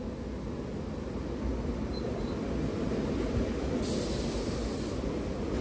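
SEPTA Silverliner IV electric multiple unit rolling into the station alongside the platform, a steady rumble of wheels on rail that grows a little louder as the cars draw level. A brief hiss comes about three and a half seconds in.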